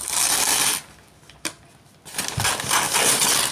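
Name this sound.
wrapping paper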